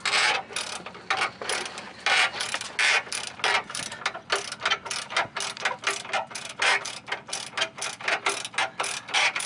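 Hand ratchet wrench being worked in quick back-and-forth strokes, a run of rattling clicks about three strokes a second, turning a nut on the truck's front suspension.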